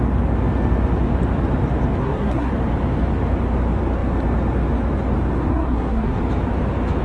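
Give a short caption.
Steady outdoor background noise: a constant low rumble under an even hiss, with a few faint ticks.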